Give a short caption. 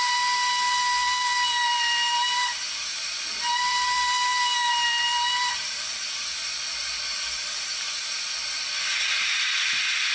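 Steam locomotive sound from a model FS 685 steam engine.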